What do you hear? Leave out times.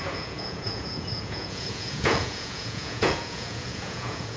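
Express passenger train running through a station without stopping: a steady rumble of the wheels with sharp, unevenly spaced clacks over the rail joints and points, about six of them. A thin, steady high tone runs above it.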